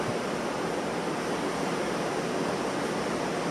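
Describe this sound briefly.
Ocean surf breaking on a beach, a continuous steady wash of wave noise.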